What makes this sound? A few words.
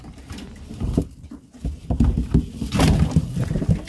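pigeons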